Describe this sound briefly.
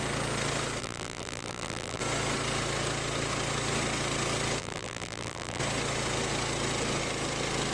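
Woodland Mills HM122 portable bandsaw mill running steadily under load, its gas engine driving the band blade through a log as the head is pushed along the track.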